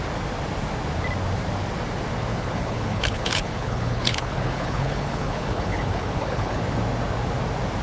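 GP9H diesel-electric locomotive approaching at low speed, its engine a steady low hum. A few sharp clicks come between about two and a half and four seconds in.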